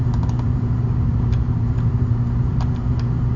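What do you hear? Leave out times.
Scattered faint clicks of a computer mouse, several coming in quick pairs like double-clicks, over a steady low hum.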